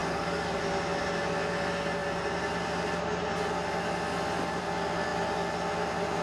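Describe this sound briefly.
Steady hiss of compressed air from a cup-topped spray gun coating parts, with a machine hum underneath.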